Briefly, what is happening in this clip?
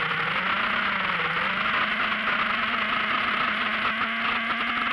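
Motor and propellers of a small radio-controlled aircraft, heard from its onboard camera.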